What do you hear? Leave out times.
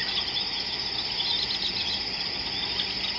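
A steady high-pitched insect drone, with frequent quick bird chirps over it throughout.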